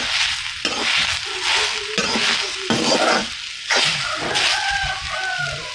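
A steel ladle stirring and scraping leafy greens around a metal kadai as they fry and sizzle, with sharp clicks of metal on metal at each stroke. The stirring stops about two-thirds of the way through, leaving softer sizzling.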